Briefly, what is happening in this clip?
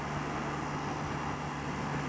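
Motorcycle engine running under a steady rush of wind at motorway speed.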